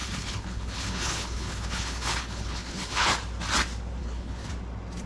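Bubble wrap rustling and crinkling as it is pulled off a round metal catalytic combustor, with a few louder crackles past the middle, over a steady low hum.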